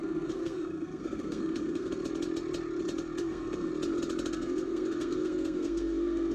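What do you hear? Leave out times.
A 1983 Maico 490's two-stroke single-cylinder engine running under load as the dirt bike is ridden along a trail, its pitch rising and falling with the throttle. Frequent knocks and rattles come through over the engine.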